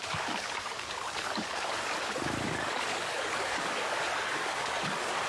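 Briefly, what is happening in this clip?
Bison wading through a shallow river, water splashing and rushing around their legs.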